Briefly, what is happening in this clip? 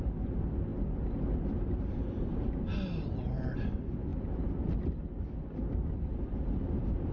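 Steady low road rumble of a car's engine and tyres, heard from inside the cabin while driving.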